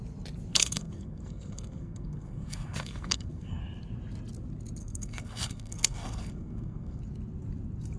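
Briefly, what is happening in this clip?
Freshly caught fish being handled and shifted on rocks: scraping and rustling with a few sharp knocks.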